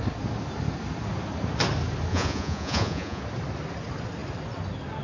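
Street traffic running steadily, with three brief hissing sounds about half a second apart near the middle.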